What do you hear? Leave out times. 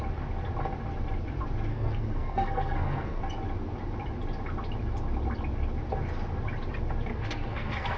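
Water sloshing, splashing and dripping as clothes are hand-washed in a plastic basin, over a steady background hum.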